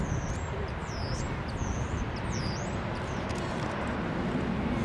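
Steady distant jet rumble of a Boeing 787 rolling out on the runway after landing, with a bird giving high, dipping whistled calls several times over it in the first few seconds.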